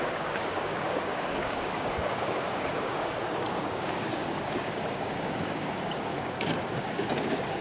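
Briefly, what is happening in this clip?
Shallow rocky mountain stream running steadily, as a plastic water jug is dipped in to fill.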